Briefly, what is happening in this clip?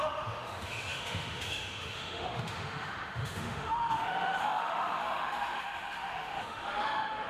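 Handball bouncing and thudding on a sports-hall court during play, with players' and spectators' shouts and calls, in a large hall.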